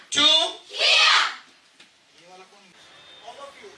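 A group of women shouting together twice, about half a second apart, in self-defence drill shouts (kiai) timed with their strikes. Faint chatter of many voices follows from about halfway through.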